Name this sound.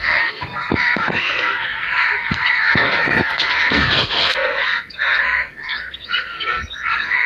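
birds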